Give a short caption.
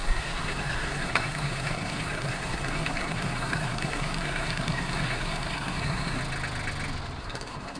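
Small tractor engine running steadily at a constant speed.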